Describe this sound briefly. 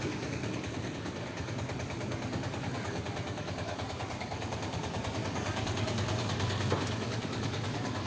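A small engine idling steadily, its rapid firing pulses even throughout.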